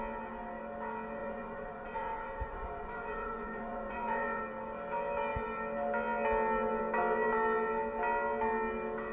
Myslenice, Poland - (883) Distant bells
Distant bells recorded from a hill.
Recorded with Olympus LS-P4.
powiat myślenicki, województwo małopolskie, Polska, 15 January 2022, 12:00